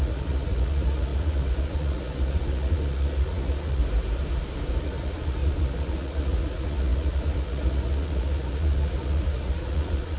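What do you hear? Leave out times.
A steady low outdoor rumble with a faint hum above it. It runs on unbroken, with no distinct events.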